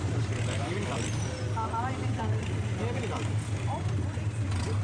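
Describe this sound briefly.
Longtail boat engine running steadily at low speed.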